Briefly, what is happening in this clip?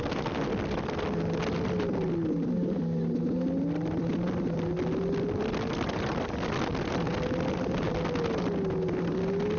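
Honda Civic Si's four-cylinder engine, heard from the car itself.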